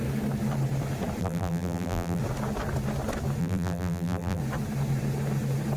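Police patrol boat running fast: a steady low engine drone over the rushing noise of spray and wind.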